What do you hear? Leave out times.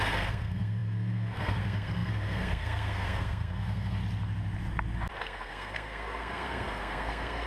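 A 4WD's engine running at low speed with revs rising and falling as it drives down a dirt track and into a shallow creek, water splashing and sloshing around the wheels.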